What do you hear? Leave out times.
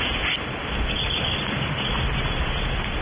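Barn owl calling in a nest box.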